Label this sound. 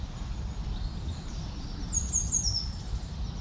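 songbird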